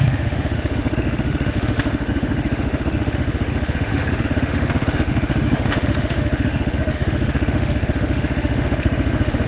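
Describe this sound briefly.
Dirt bike engines running at low trail speed.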